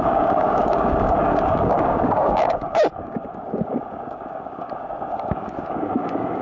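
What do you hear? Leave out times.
Underwater noise picked up by a camera filming on a coral reef: a steady muffled rushing with faint crackling clicks.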